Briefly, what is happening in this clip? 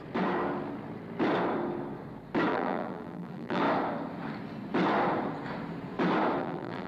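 Steam pile driver's ram striking a steel soldier pile, driving it into the ground.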